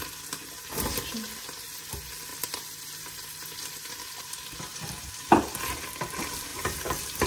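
Chopped onion, garlic and ginger sizzling in butter in a stainless steel pot, stirred with a spoon that knocks against the pot now and then, loudest about five and a half seconds in.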